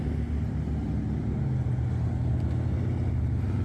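Road traffic: cars driving across a railroad crossing, a steady low rumble of engines and tyres.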